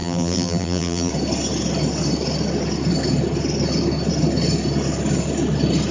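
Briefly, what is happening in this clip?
Fire department pickup brush truck with a skid-mounted pump running, a steady low engine rumble.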